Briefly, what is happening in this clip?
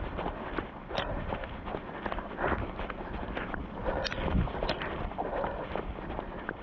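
Footsteps on a paved road, with wind rumbling on the microphone.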